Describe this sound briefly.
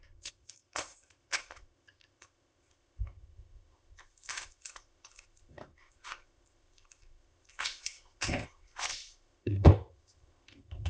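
Hands working on a dismantled Samsung Galaxy S10: irregular sharp clicks, taps and scrapes of the phone's frame and small parts, with a few duller thumps and rubbing against the silicone repair mat.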